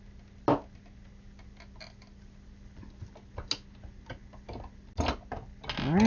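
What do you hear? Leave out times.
Scattered small clicks and ticks of a screwdriver and metal and plastic parts being handled as a CD changer's drive mechanism is unscrewed and freed from its housing.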